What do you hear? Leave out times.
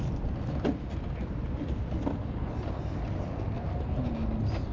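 A steady low rumble of wind buffeting the microphone across an open field, under faint voices of people nearby. A few sharp knocks and clicks come from handling.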